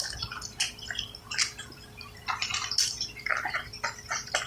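Wet mouth sounds of eating: faint lip smacks, sucking and chewing clicks, with a sharper click about three seconds in.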